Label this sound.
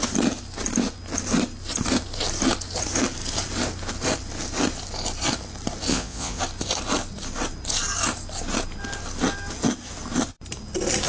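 frost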